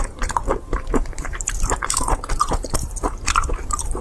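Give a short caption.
Close-up eating sounds of raw red shrimp: shells crackling and snapping as they are peeled by hand, and the soft flesh being bitten and chewed, with a few louder wet bites along the way.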